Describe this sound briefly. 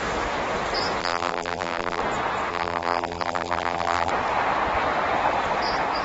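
Steady hum of distant city traffic.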